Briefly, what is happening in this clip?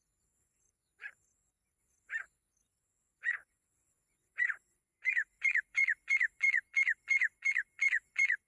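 Female grey francolin (teetar) calling.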